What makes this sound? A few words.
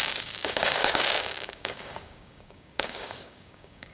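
fireworks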